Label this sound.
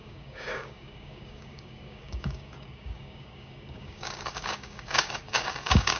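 puzzle cube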